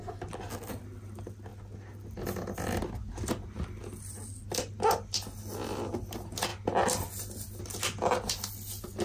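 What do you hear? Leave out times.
Close-up handling of the shaver's retail packaging being opened: irregular rustles, scrapes and sharp clicks of cardboard and plastic. The shaver motor is not running.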